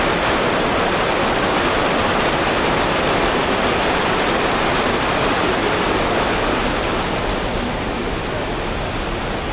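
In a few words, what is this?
stream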